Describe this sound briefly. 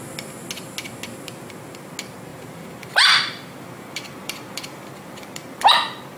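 Yorkshire Terrier puppy barking.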